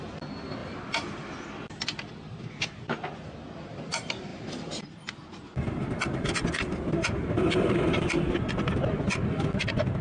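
Sharp metallic clinks and taps of a steel pry bar striking the clutch release bearing and fork inside a ZF truck gearbox's bell housing as the release bearing is worked off. About halfway through, a steady background noise comes up under the clinks.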